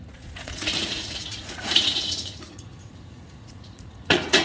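Hot charcoal poured from a metal chimney starter into a small kettle grill: a rushing, rattling tumble of coals for a couple of seconds, then two sharp clanks near the end.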